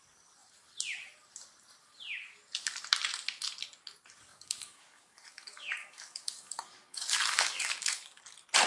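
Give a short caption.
Leaves and twigs crackling and rustling in clusters as a macaque moves and handles branches in the tree canopy.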